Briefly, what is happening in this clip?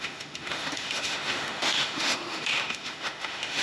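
A Cliq compact camping chair being folded up by hand: its legs clack and knock together irregularly while the fabric seat rustles as it is wrapped around the collapsed frame.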